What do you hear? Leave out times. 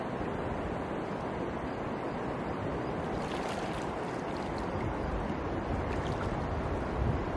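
Shallow river water flowing and lapping around a wader's legs.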